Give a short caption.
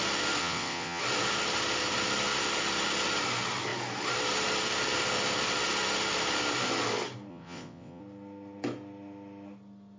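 Electric sewing machine stitching embroidery, running steadily in long runs.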